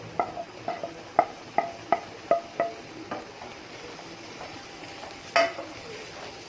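Wooden spatula pushing fried soya chunks into a coated pan of thick masala gravy and stirring them: a run of about eight light knocks, two or three a second, then a soft steady sizzle with one sharper knock later on.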